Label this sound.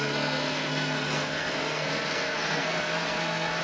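car engine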